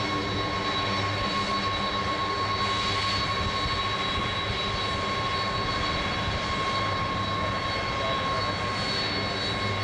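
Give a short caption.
McDonnell Douglas KC-10 Extender's three General Electric CF6 turbofans running at low power with a steady whine while taxiing.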